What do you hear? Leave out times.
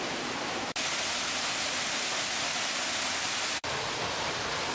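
Waterfall: a steady rush of falling water.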